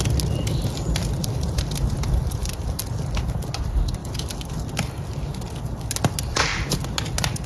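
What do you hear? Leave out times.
Wood fire of split logs burning in an open brick fireplace: a low, steady rumble of flame with sharp crackles and pops.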